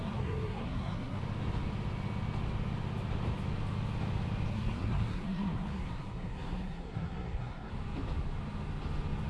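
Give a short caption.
KiHa 125 diesel railcar with its Niigata DMF13HZ engine running under way, heard from inside the car: a steady low engine drone with wheel and rail noise.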